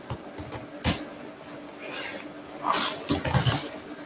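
Computer keyboard typing: a lone keystroke about a second in, then a quick run of keystrokes from about three seconds in.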